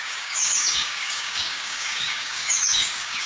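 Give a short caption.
Many small birds chirping and trilling continuously over a steady hiss.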